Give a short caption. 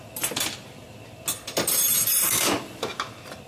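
Food prep on a wooden cutting board: scattered clicks and knocks of a knife and vegetables being handled, with a few longer scraping, rustling bursts.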